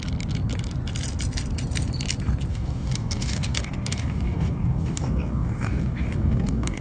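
Cats chewing food: a quick, irregular run of crisp crunching clicks, thickest through the first half, over a steady low background rumble.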